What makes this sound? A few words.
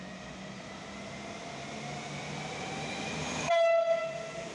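train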